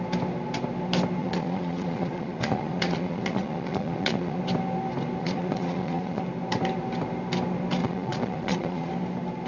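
A deck of tarot cards being shuffled hand over hand, a run of soft, irregular clicks, about two or three a second, as the cards slip and tap between the hands. A faint steady hum sits underneath.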